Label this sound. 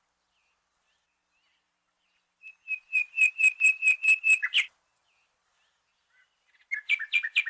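bird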